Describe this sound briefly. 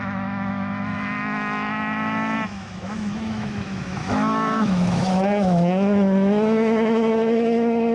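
Historic rally car engines at full throttle on a gravel stage.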